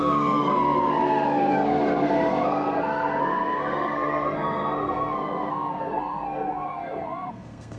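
Police car sirens: one slow wail sinks and rises again over several seconds while a faster whooping sweep repeats on top, over a steady low hum. The sirens cut off about seven seconds in.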